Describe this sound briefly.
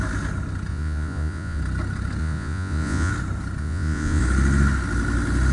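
Off-road 4x4's engine running and being revved.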